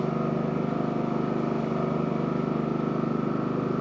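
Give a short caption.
Portable generator engine running steadily.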